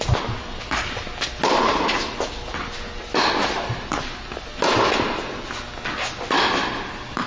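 Tennis balls struck with rackets in a rally on an indoor court: four sharp, echoing hits about every second and a half, with fainter knocks in between.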